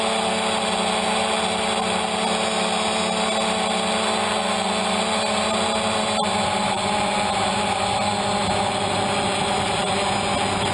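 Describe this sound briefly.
DJI Phantom quadcopter's motors and propellers running in flight.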